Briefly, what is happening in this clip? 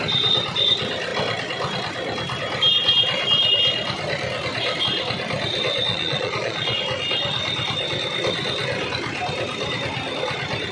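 Steady mechanical rattling and whirring from a toy vehicle running, with a faint high whine that comes and goes.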